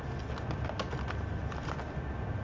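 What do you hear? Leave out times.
Plastic packaging crinkling and small containers clicking as a takeout order is packed into a plastic carrier bag.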